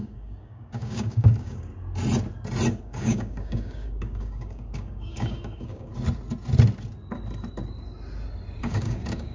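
Metal spoon scraping thick frost in a freezer compartment, in a series of irregular rasping strokes.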